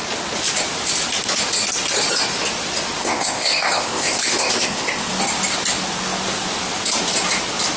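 Small pet cage birds (canaries, zebra finches and a house sparrow) giving a run of short chirps and clicks, loudest about four seconds in.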